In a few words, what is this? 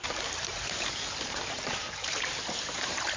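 stream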